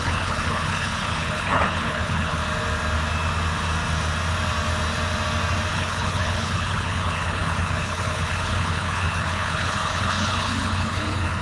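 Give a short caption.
Caterpillar 320D RR excavator working.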